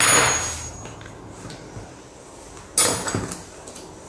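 A thin metal modelling tool set down on a hard worktable: a sharp clatter just after the start with a brief high metallic ring. A softer knock of handling follows about three seconds in.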